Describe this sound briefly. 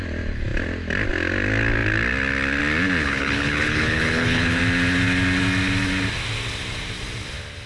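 Dirt bike engine heard on board, revving up and down repeatedly as the rider works the throttle and gears. Later it pulls steadily with its pitch slowly rising.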